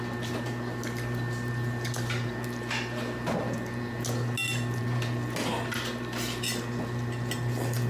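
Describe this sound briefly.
Spoons and forks clinking against glass bowls during a meal, in scattered single clicks.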